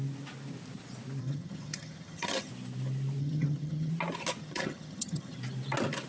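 A handful of sharp metallic clinks as a steel rule and small turned steel parts are handled and set down on a wooden workbench, over a low steady hum.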